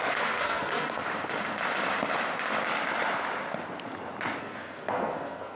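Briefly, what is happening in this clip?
Fireworks and firecrackers going off.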